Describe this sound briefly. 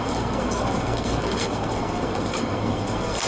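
Small handling sounds of an enamel pin and its packaging being fiddled with in the hands.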